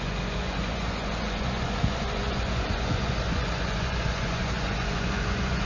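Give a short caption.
Ford 6.7-litre Power Stroke turbodiesel V8 idling steadily, with a faint steady whine over the low idle.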